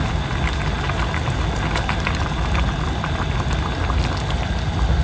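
Pot of watercress soup at a rolling boil: water bubbling steadily, with many small irregular pops.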